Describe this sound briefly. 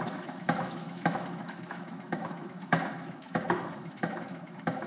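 Bicycle wheel spinning in a rig.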